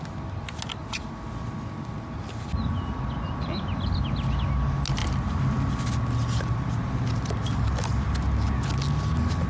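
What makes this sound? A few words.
clamps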